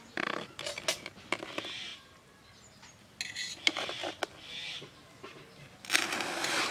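Metal ladle clinking and scraping against the side of a large metal cooking pot as cooked dum biryani rice is scooped and turned, with a run of sharp clicks and a few longer scrapes through the rice.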